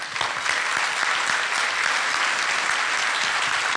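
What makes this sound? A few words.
audience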